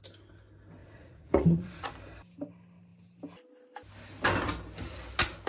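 Handling of plastic drain-pipe fittings and tools: a few short knocks and scrapes, thickening into a busier run of clatter near the end.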